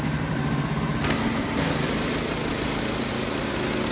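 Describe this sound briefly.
Wood-Mizer LX55 portable band sawmill running, its small engine driving the band blade as it saws a pine log.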